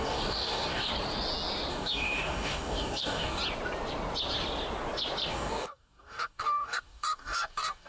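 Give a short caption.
Scattered sharp clicks and taps.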